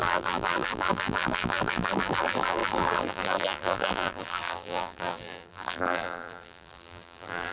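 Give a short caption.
Applicator wipe in a gloved hand rubbing ceramic trim coat onto a faded, textured black plastic door panel of a John Deere XUV 865R Gator in quick, even back-and-forth strokes.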